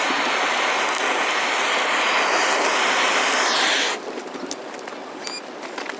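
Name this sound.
torch lighter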